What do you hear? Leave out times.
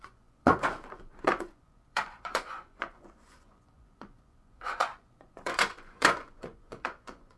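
Hands handling a trading-card box and its packaging: irregular clicks, taps and short rustles of cardboard and plastic wrap as the box is unwrapped and opened.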